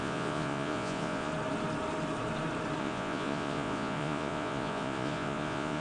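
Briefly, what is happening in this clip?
Kitchen sounds over a steady ventilation hum.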